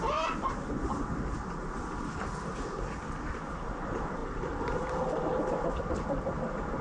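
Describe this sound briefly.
Backyard hens clucking softly now and then while pecking at a carved pumpkin.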